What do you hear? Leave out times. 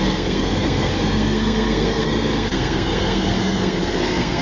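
Fire engine's diesel running steadily at the fire scene, a continuous engine drone whose pitch wavers slightly.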